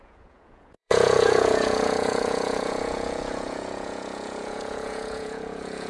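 Ultralight aircraft's propeller engine cuts in abruptly about a second in, loudest at first, then easing to a steady idle with a slight drop in pitch.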